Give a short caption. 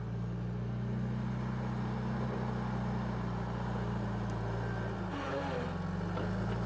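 Backhoe loader's diesel engine working under load as it pushes and levels dirt.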